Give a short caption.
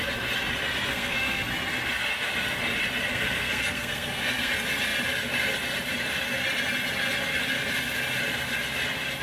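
Kubota M9540 tractor's four-cylinder diesel engine running steadily under load as it pulls a disc plough through dry soil.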